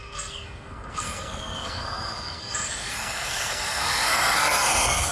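Tamiya radio-controlled truck's motor whining, rising and falling in pitch as it speeds up and slows, with a rush of tyres on asphalt that is loudest about four and a half seconds in as it passes close.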